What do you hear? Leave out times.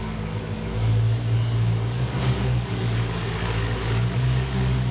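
Ferrari 488 Pista's twin-turbo V8 running at low revs through a Novitec exhaust: a steady low note whose pitch steps up and down slightly a few times.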